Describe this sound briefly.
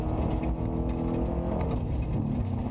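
In-cabin sound of a Subaru Impreza rally car's flat-four engine running hard on a gravel stage, its note rising and falling as it accelerates and eases off. Short sharp knocks of gravel striking the car come through now and then.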